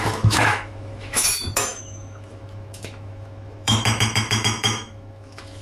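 A metal fork clinking rapidly against a glass mixing bowl: a quick run of light ringing strikes lasting about a second, past the middle, as margarine is worked into flour. Before it come a few soft knocks and rustles of handling a plastic margarine tub.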